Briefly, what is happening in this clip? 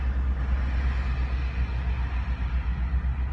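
Road and engine noise inside a moving car, a steady rumble with a low hum.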